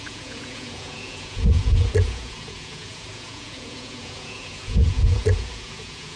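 Clusters of three low, heavy thuds in a slow, even pulse, heard twice, about one and a half seconds in and again about four and a half seconds in, over a steady hiss.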